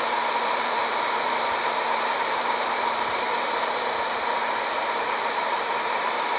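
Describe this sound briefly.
Hot-air coffee roaster running steadily, its fan blowing with a constant whine while green coffee beans churn in the chamber early in the roast.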